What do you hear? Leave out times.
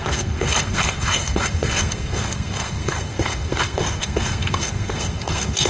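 Straight razor scraping stubble through shaving lather in a run of short, faint, scratchy strokes.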